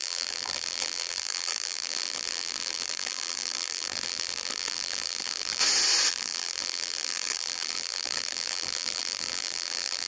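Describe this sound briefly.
Band saw running steadily with a constant high hiss as a wooden block is fed by hand through its blade.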